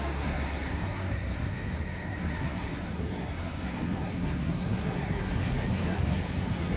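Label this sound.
road traffic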